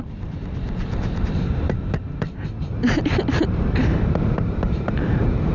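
Wind and road noise from a moving 125cc scooter rumbling steadily on the camera's microphone, broken by sharp knocks: three about one and a half seconds in and four more near the end.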